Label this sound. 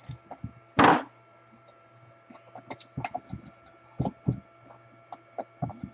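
hand tools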